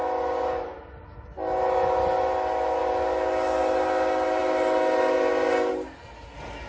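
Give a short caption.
Freight locomotive (GE ES44AC) multi-chime air horn sounding a series of long and short blasts for the grade crossing.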